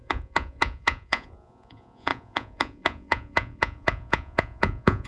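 Mallet tapping a chisel into hard white oak in quick, even strikes, about four a second, cutting relief where the fitted side rail binds. The strikes pause briefly about one and a half seconds in, then resume.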